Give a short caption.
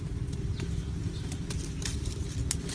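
Leaves and twigs rustling and crackling in short bursts as a leafy bush is pushed aside and handled, over a steady low rumble.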